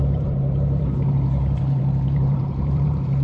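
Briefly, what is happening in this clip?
Trawler's inboard diesel engines running at high idle to charge the batteries: a steady low drone with a pulsing rumble beneath it.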